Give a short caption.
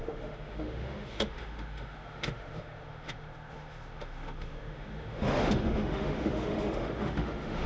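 Suzuki Carry mini dump truck's engine running the hydraulic dump while the bed tips up, with rocks and dirt sliding off the bed in several knocks and rushing swells.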